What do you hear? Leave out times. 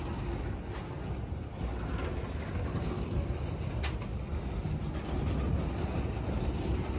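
Container freight train's wagons rolling past close by.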